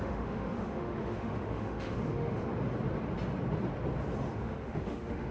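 Local train running along the track: a steady low rumble of wheels and carriage, with a few faint clicks.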